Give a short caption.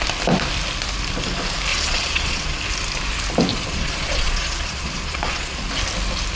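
Battered chicken strips and onion sizzling in hot oil in a wok on high heat, stirred with a slotted spatula that knocks against the pan a few times.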